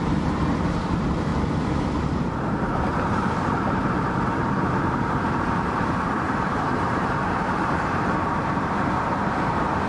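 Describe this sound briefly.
Steady engine and tyre noise inside a van's cab at dual-carriageway speed.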